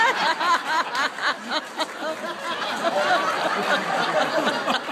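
Audience laughter, many people laughing at once.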